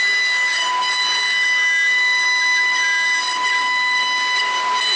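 Multi-spindle CNC wood carving router running, its spindles cutting wooden statues: a steady high-pitched whine over a hiss of cutting.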